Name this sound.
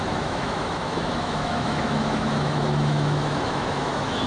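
ambient noise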